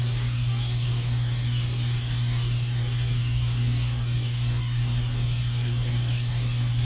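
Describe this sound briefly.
Steady low machine hum with an even hiss over it, unchanging throughout, from equipment running in a lab.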